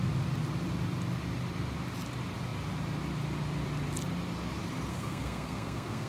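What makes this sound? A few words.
background rumble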